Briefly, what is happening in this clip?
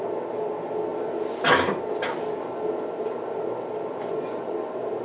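Steady room hum.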